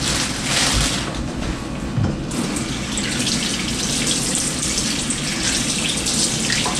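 Water from a kitchen tap running steadily into a stainless steel sink while a potato is rinsed under the stream.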